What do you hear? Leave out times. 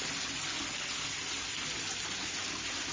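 Decorative fountain running: small pump-driven water jets and a falling sheet of water splash steadily into a shallow pool, a constant hiss.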